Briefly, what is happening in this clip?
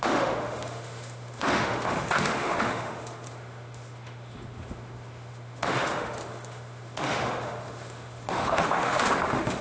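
Sledgehammer blows on a silo wall: about ten heavy strikes, in groups of two or three, each ringing out after the hit.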